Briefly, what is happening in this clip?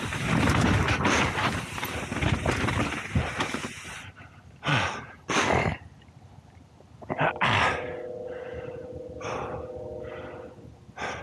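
Mountain bike riding over dirt and rock.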